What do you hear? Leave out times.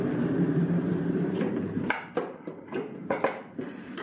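A vinyl cutting plotter's plastic end cover and parts being handled during assembly.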